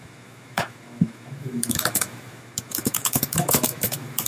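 Typing on a computer keyboard: one key click under a second in, then two quick runs of keystrokes from about two seconds in.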